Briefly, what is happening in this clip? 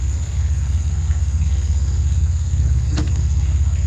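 Creek water running and trickling steadily.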